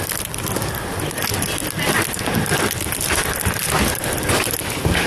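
Outdoor village street ambience: irregular scattered clicks and knocks, with faint voices at times in the background.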